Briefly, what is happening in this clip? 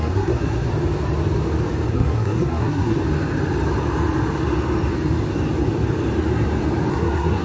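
Jet engines of a Batik Air airliner running at taxi power, a steady rumble with no change in level.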